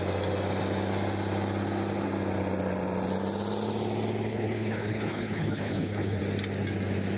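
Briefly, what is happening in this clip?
Farm tractor's diesel engine running steadily as the tractor drives past while blowing snow with a tractor-mounted snow blower.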